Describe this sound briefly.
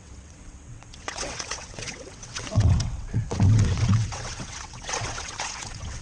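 Water splashing and sloshing beside a kayak as a hard-fighting trout is brought in and landed.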